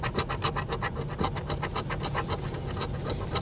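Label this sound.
scratch-off ticket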